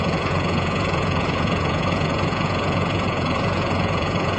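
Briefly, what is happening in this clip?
Heavy diesel engine running steadily at a low, even speed.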